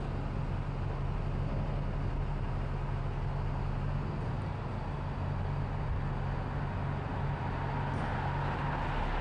Swaythling Methodist Church, Southampton, UK - 022 At night